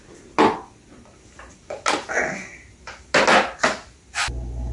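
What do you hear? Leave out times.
Scattered short knocks, clicks and rustles of objects being handled, irregular and with quiet gaps between.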